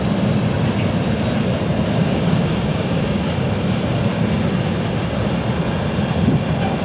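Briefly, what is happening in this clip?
Container wagons of a freight train rolling past on the rails.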